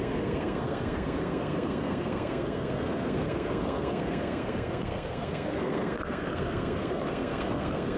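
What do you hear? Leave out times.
Ocean swell surging and washing against a rock ledge, a steady rush of surf, with wind on the microphone.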